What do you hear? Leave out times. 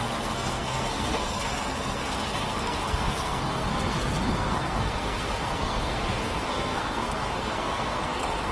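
Steady low rumble of road traffic.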